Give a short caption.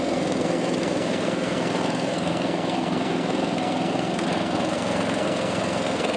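A 1983 Bolens G11 LT lawn tractor's 11 hp Briggs & Stratton single-cylinder engine, built up with raised compression and a different cam, running steadily.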